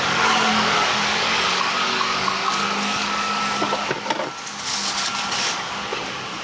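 Street traffic: steady road noise with an engine hum. A few light clicks come about four seconds in, and one sharp click near the end.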